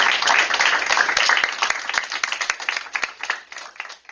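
Audience applauding in a small room: dense clapping that thins into scattered claps and fades away, stopping just before the end.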